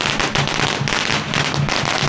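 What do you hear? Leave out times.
Lunar New Year firecrackers going off in a rapid, continuous crackle of pops and bangs.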